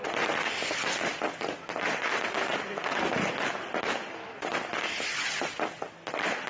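Fireworks going off: a dense, irregular run of sharp cracks and pops, many a second and overlapping.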